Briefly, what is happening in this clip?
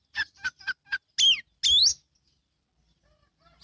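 Oriental magpie-robin singing in short separate phrases of whistles and chirps.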